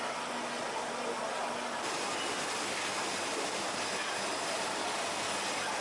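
Steady rush of running and bubbling water from aerated live-seafood tanks, with the sound changing about two seconds in.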